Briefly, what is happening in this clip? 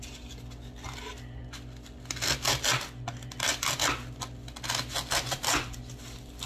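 Kitchen knife shaving the edge of a styrofoam disc: irregular bouts of scraping and crunching of the foam, with short pauses between strokes.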